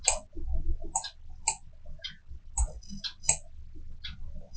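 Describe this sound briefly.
Computer mouse clicking.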